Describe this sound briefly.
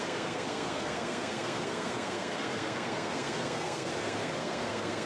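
Steady noise of a JR EF510 electric locomotive's cooling blowers running while it stands at the platform, even and unchanging.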